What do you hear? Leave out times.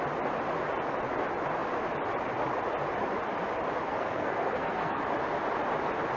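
Steady rush of flowing river water, an even noise without breaks.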